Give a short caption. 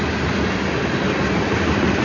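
Freight train cars rolling past close by.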